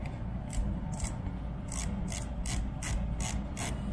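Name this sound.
muzzle device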